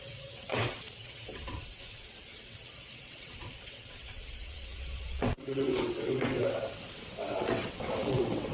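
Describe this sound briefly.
Rice fritters (punugulu) deep-frying in hot oil in a pan, a steady sizzle.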